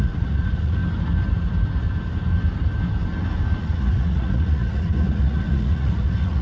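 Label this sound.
train horn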